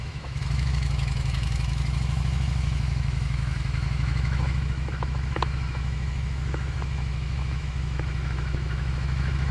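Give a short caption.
A pack of touring motorcycles idling and pulling away one after another.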